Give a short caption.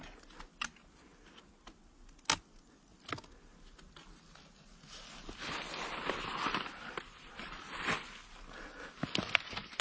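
Scattered sharp clicks and knocks from handling gear or clothing.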